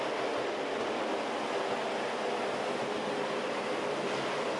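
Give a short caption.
Gateway Arch tram capsule running along its track inside the arch leg, heard from inside the capsule.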